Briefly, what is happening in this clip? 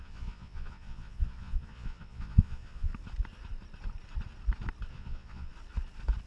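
Mountain bike jolting over rough trail.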